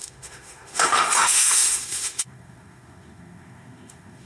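Metal baking trays clattering and scraping on the counter for about a second and a half, starting about a second in.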